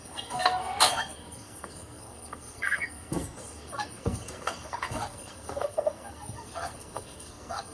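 Hens and chicks clucking and peeping now and then while pecking feed, with a few sharp knocks, the strongest about a second in.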